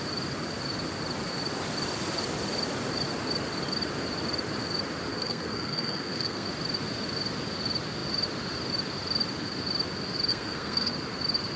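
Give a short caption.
Crickets or similar insects trilling in one steady high tone over a soft wash of wind.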